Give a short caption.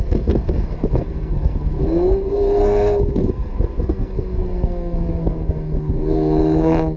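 Audi S3 8V's turbocharged 2.0-litre four-cylinder through a Fi Exhaust valved cat-back with a catless downpipe, heard close to the quad tips under hard acceleration. The note climbs through several gears with a sharp crack at each upshift.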